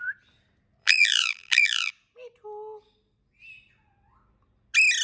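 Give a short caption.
Pet green parakeet giving loud, harsh, high squawks, calling out to its mate.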